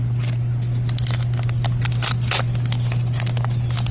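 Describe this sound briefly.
Thin foil blind-bag wrapper crinkling and tearing as hands pull it open.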